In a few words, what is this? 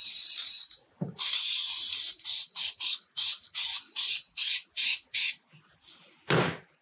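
spray can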